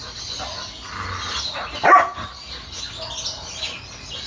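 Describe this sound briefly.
Rottweilers barking at each other in play, in short bursts.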